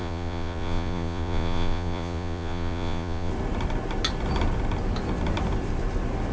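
A passenger train running at speed, heard from inside the carriage: a steady low rumble of wheels and running gear on the rails. A single sharp click comes about four seconds in.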